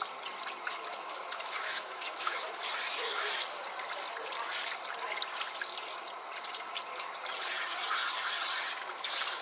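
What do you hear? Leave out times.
Water from a salon shampoo-bowl spray hose running over a client's head and splashing into the sink during a rinse.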